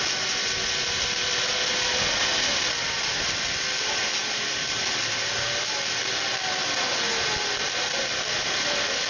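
Wire-feed welder arc crackling and sizzling steadily as spot welds fill a rust hole in sheet-steel body panel.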